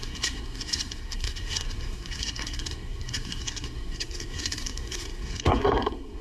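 Rapid, continuous clicking of a 3x3 speedcube's layers being turned fast during a blindfolded solve. About five and a half seconds in comes a single loud knock.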